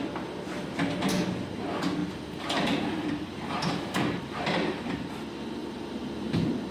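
Melamine drawer boxes sliding in and out on metal ball-bearing drawer slides: a series of short rolling slides and knocks, the loudest about a second in.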